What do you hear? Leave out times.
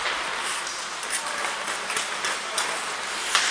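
Ice hockey play: skate blades scraping the ice and sticks clacking on the puck, a run of short sharp hits over a steady hiss.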